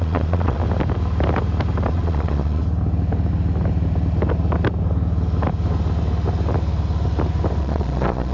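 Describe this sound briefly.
Harley-Davidson touring motorcycle's V-twin engine running steadily under way, heard from the rider's seat with wind buffeting the microphone.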